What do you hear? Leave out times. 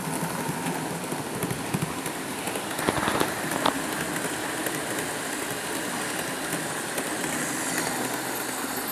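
Model trains running on a model railway layout: a steady rumble of wheels and motors on the track.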